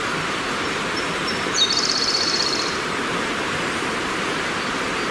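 A fast-flowing stream rushing steadily. About one and a half seconds in, a small songbird gives a short, rapid high trill lasting about a second, led in by a few faint high notes.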